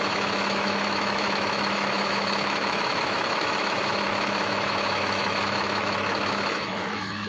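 International CE school bus's diesel engine running steadily with a constant low hum. The sound thins out and drops a little about six and a half seconds in.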